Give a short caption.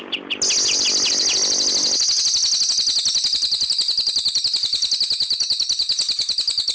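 Recorded calls of cililin and kapas tembak songbirds played as a bird-training track: a high, fast continuous trill alternates with a lower, rapidly pulsing rattling call.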